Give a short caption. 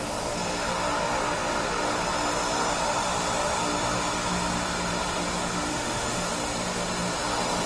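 Propeller engines of twin-engine turboprop floatplanes taxiing on the water: a steady drone with a low hum.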